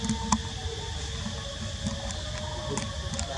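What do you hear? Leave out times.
Steady high drone of insects, with scattered soft clicks and rustles from young macaques grooming each other.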